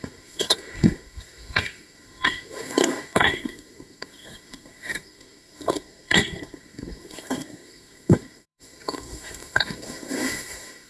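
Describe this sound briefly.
Irregular clinks and knocks of hard objects being handled, a dozen or so sharp strikes spaced unevenly, some ringing briefly.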